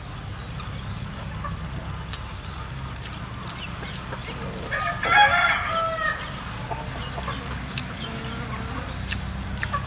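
A rooster crows once, about five seconds in, a call lasting about a second and a half, over a steady low rumble.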